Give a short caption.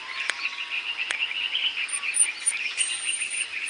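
A chorus of frogs calling from a pond, a dense steady trilling.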